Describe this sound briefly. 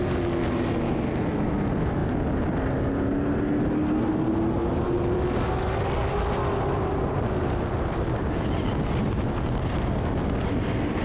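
Late model stock cars' V8 engines racing, several cars together.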